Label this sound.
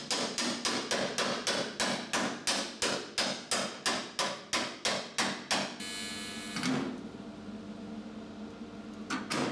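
angle grinder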